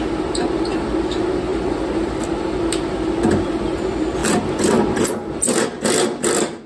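Cordless drill with a socket tightening the mower blade's spindle bolt, running in about six short bursts near the end, over a steady low hum that stops just after them.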